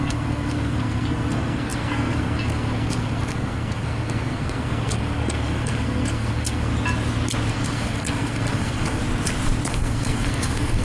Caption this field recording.
Bas Sablons Marina. Field recording of the marina from the jetty, taken with a H4n in stereo mode. Nice weather, calm and quiet sea. Motors from the ferry. Motor of a boat. A man running on the jetty. People saying hello and talking. Shrouds sounds.